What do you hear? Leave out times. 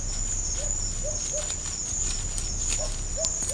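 Steady, high-pitched chorus of night insects, with a soft low note repeated in short quick series again and again, and scattered rustling in the vegetation.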